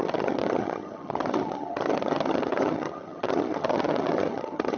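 Aerial firework shells bursting in quick succession: sharp bangs in clusters of two or three, about a second apart, with a rumbling wash of sound between them.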